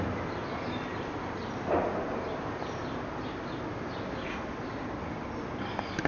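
Someone climbing an iron ladder: a few knocks and clanks, a louder knock about two seconds in and small clicks near the end, over a steady background hiss.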